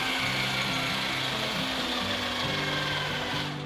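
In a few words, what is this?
power drill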